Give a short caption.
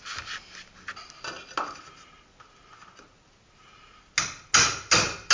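Hammer driving a steel nail plate onto a wooden stud.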